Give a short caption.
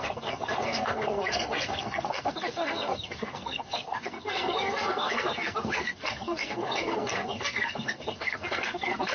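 A flock of silkie chickens clucking and chattering.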